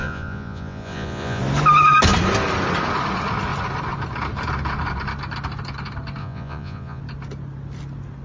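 Car engine idling at rest, with one short rev about two seconds in that ends in a sharp crack; light clicks and ticks follow over the steady idle.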